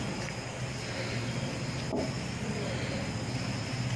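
Wooden spatula spreading thick masala paste over fish on a banana leaf: faint soft scraping, with one sharp tap about two seconds in, over a steady low hum.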